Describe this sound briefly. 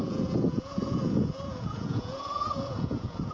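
Electric 50-turn motor and geartrain of a 1/10-scale RC crawler whining, its pitch wavering up and down as the throttle is worked over the rocks, with the tyres crunching and knocking over loose stones.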